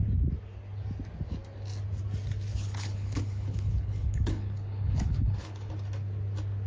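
Small plastic building bricks clicking and rattling as they are handled and pressed together, with a few sharper clicks among the softer rustling, over a steady low hum.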